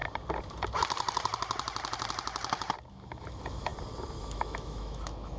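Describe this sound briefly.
Airsoft guns firing: scattered single shots and short bursts throughout.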